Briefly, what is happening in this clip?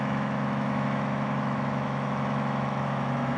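Diesel engine of a rough-terrain mobile crane running steadily as it holds a heavy load on its hook.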